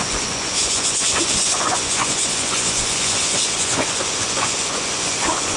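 Scratchy rustling and light clicks as old copper winding wire is pulled and worked out of a generator stator's steel slots. A steady high insect trill, typical of a cricket, runs underneath.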